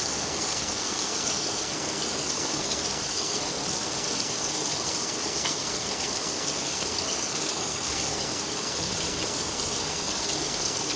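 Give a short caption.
Steady heavy rain falling in a severe storm, an unbroken hiss that holds the same level throughout.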